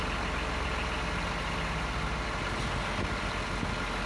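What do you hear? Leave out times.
Scania R420 truck's straight-six diesel engine running steadily to power the loader crane's hydraulics while the boom is moved.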